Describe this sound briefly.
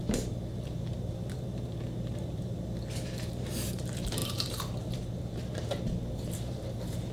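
Close-up eating sounds: bites and chewing of spring rolls and a roasted seaweed snack.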